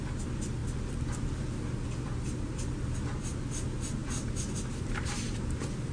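Felt-tip Spectrum Noir marker scratching faintly across paper in quick, short, irregular colouring strokes, several a second.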